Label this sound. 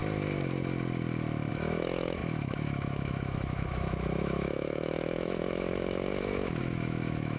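ATV engine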